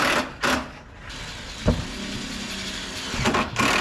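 Cordless drill driving roofing screws through sheet-metal roof panels into wooden stringers: short grinding bursts at the start and end, a sharp knock about two seconds in, and in between the drill running more steadily.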